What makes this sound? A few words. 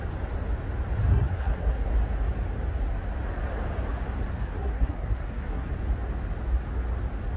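ambient noise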